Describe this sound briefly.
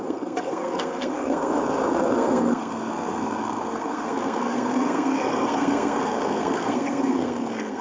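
Truck engine pulling up through the gears.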